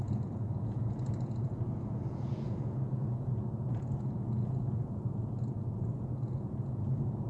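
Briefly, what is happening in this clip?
Steady low rumble of a car's engine and tyres, heard from inside the cabin while driving, with a few faint clicks or rattles now and then.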